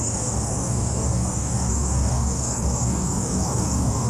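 Wind rumbling on the microphone, with a steady high-pitched drone of insects behind it.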